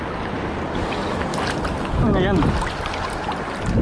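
Steady wind noise on the microphone mixed with shallow seawater washing over rocks. A short voiced exclamation, falling in pitch, comes a little after two seconds in, and a brief knock comes at the very end.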